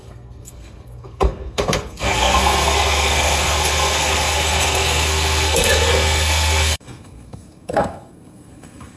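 Electric blender running steadily for about five seconds, grinding the peanut sauce, then switched off abruptly. A few knocks come just before it starts and one after it stops.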